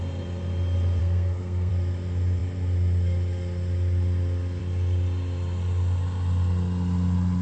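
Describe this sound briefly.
Small tractor engines running steadily: a garden tractor pushing snow with a front plow blade and a compact tractor driving a front-mounted snowblower. The engine hum swells and eases as they move.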